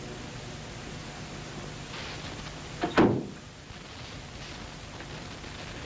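A steady hiss with one loud, sudden crack about three seconds in.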